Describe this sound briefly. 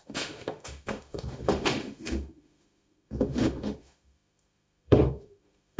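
Plastic parts of a 13-pin trailer plug being handled and fitted together: clusters of clicks and rubbing scrapes, with short pauses between.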